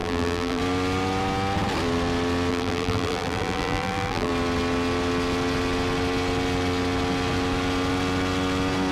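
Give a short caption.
Yamaha MT-10's crossplane inline-four engine at full throttle.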